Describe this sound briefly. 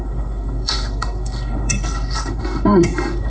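A person chewing a mouthful of food.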